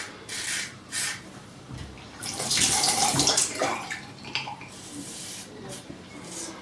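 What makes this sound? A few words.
safety razor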